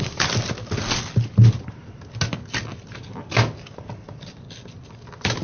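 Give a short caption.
Wrapping being torn off and crinkled as a sealed trading-card box is opened, with a few sharp cardboard clicks.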